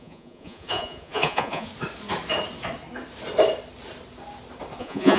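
Dishes and cutlery clinking and clattering in a kitchen: a string of separate ringing clinks, the loudest near the end.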